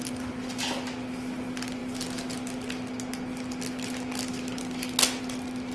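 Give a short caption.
A plastic snack wrapper rustles and crinkles in someone's hands over a steady low hum.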